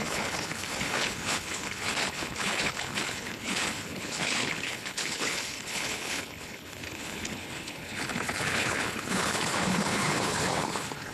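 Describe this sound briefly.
Woven plastic feed sack rustling and crinkling with many sharp clicks while dry pellet feed is handled.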